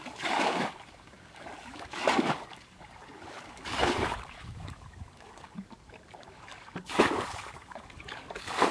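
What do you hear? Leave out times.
Water being bailed out of a shallow ditch with a plastic bucket.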